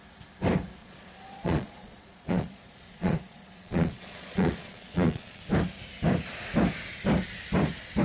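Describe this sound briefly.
Steam locomotive pulling away, its exhaust chuffing over a hiss of steam.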